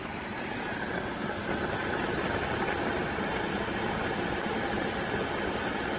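A 2016 Kia Soul's A/C blower pushing a steady rush of air out of a dashboard vent, with the engine idling beneath it. The air conditioning is running and blowing cold at the vent after the low-pressure suction line replacement. The sound cuts in suddenly just after a brief click.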